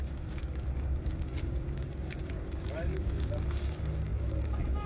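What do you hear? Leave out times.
Shopping handled in and around a car: a plastic-wrapped tissue pack rustling and being set down.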